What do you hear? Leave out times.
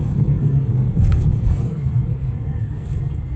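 Car engine and road noise heard from inside the cabin while driving.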